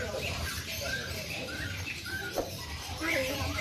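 Caged birds chirping in short, repeated notes, about two a second, over background voices. A single sharp click comes a little after halfway.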